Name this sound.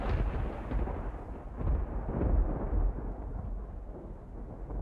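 rumble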